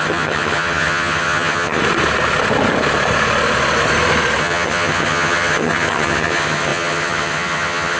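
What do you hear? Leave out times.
Land Rover Defender D300's 3.0-litre inline-six turbo diesel running at low revs under load as it crawls over rock.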